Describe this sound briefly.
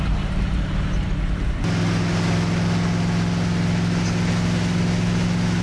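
Ford 4.6-litre V8 in a 1961 F100 pickup running steadily at cruising speed, heard from inside the cab.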